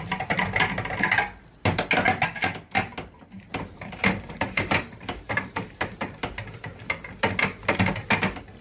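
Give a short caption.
Phillips screwdriver working a screw in the metal chassis of a Dell Precision T5500 workstation: dense, irregular clicking and scraping of the tip in the screw head.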